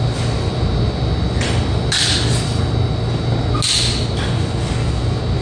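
Sharp hammer knocks on the plastic leveling clips set between large ceramic floor tiles: a faint knock, then two loud ones about two seconds apart, each ringing briefly, over a low steady hum.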